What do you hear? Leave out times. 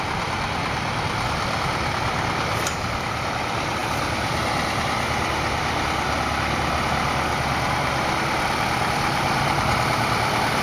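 CAP-4 Paulistinha light aircraft's piston engine and propeller running steadily at low taxi power. It grows louder as the plane comes close.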